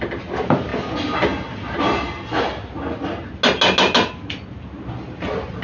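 Spatula stirring and scraping thick, sticky biko (glutinous rice in coconut milk and brown sugar) in a stainless steel pot, the mixture gummy and sticking to the bottom. About three and a half seconds in comes a quick run of five sharp knocks of the spatula against the pot, the loudest sound.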